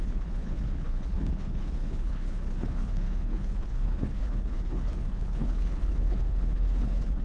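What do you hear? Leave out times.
Car driving, heard from inside the cabin.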